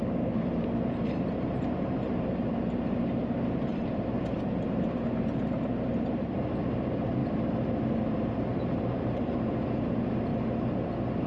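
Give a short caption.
John Deere 4755 tractor's six-cylinder diesel engine running steadily at working speed.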